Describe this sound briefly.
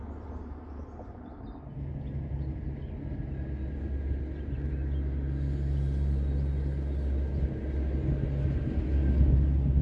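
A motor vehicle passing.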